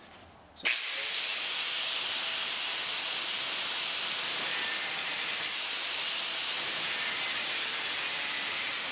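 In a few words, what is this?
angle grinder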